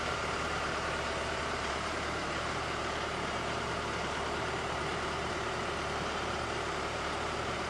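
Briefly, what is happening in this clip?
A steady mechanical drone, like an idling engine or machine running.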